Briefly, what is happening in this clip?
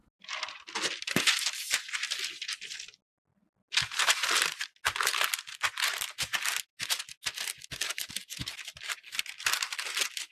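Parchment sheet crinkling and rustling under a rolling pin as cookie dough is rolled flat beneath it, in repeated strokes with short pauses between them.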